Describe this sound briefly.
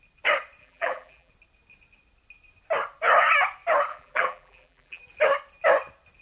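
Young beagle x petit basset griffon vendéen hound giving tongue on a rabbit.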